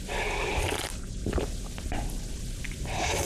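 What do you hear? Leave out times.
A man drinking water from a glass mug.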